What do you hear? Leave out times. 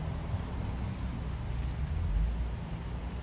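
Diesel engine of an HST's Class 43 power car approaching.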